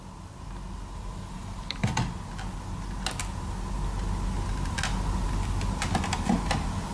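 Scattered light clicks and taps of hard plastic from the small RC truck's body and chassis being handled and turned over, a few at a time, over a faint steady hum.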